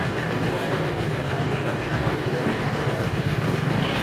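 Outdoor market ambience: indistinct voices over a steady low engine-like hum, with no single sound standing out.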